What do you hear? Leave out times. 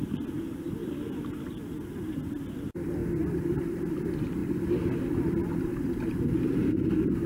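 Lake water sloshing and lapping right at the microphone, with a steady low motorboat engine hum underneath for much of the time.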